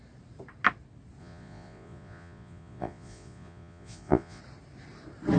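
Hand-pulled wooden churning stick spinning in a pot, giving a few sharp wooden clicks and knocks. Near the end a loud, dense sound sets in.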